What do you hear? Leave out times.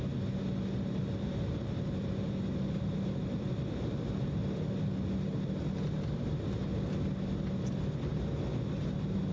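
Inside the cabin of an Embraer E190 taxiing, its GE CF34 turbofan engines at idle: a steady hum with a wavering low drone and a thin high whine.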